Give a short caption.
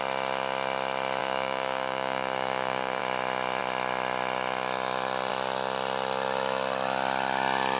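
Honda Biz scooter's small single-cylinder four-stroke engine held at high revs in a burnout, the rear tyre spinning against the asphalt.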